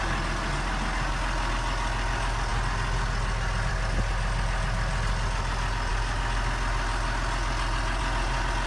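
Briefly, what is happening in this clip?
McCormick MC120 tractor's six-cylinder diesel engine idling steadily, heard from inside the cab.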